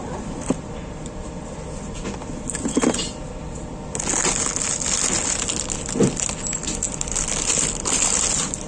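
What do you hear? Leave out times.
Clear plastic wrapping crinkling and rustling in bursts as it is handled and pulled off a leather knife sheath, with a few light knocks of the cardboard box and its contents.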